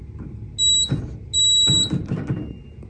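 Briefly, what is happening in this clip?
Keys on a fire alarm control panel's keypad being pressed.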